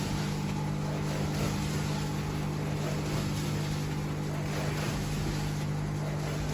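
Vertical form-fill-seal chip packaging machines running on a factory floor: a steady machine hum with a constant low drone.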